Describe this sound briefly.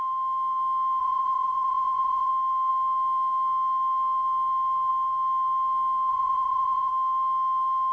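Steady single-pitch line-up test tone at the head of a videotape transfer.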